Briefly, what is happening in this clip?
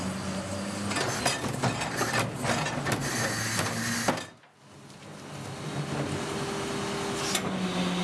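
Heil 5000 rear-loading garbage truck running, with the clatter and knocks of trash carts being banged and emptied into its hopper.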